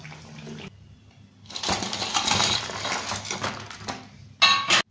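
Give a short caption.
Bondas sizzling in hot oil with small ticks of a wire spider strainer, over a low steady hum.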